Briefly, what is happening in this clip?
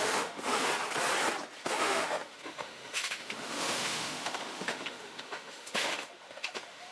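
Irregular knocks, scrapes and clatter of old plastic and fibreglass jet ski hull parts being dragged and handled.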